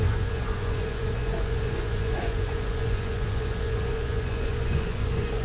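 Steady low electrical hum with a thin steady tone above it, and one soft low thump just after the start.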